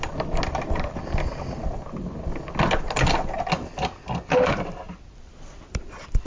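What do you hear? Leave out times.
Hand-cranked die-cutting and embossing machine being turned, pulling a plate-and-embossing-folder sandwich through its rollers.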